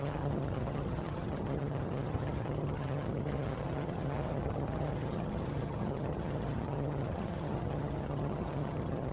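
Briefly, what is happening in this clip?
Model airplane engine running, heard from a camera on the plane's wing, with wind buffeting the microphone.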